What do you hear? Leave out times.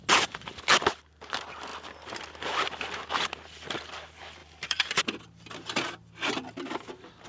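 Thin aluminium sheet panels of a homemade folding reflector oven being handled and fitted together: irregular sharp metallic clacks, rattles and scrapes.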